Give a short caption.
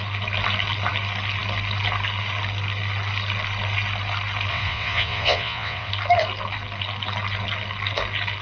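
Water trickling steadily down the strands of a small plaster tabletop waterfall fountain into its basin, with a steady low hum underneath and a few faint ticks.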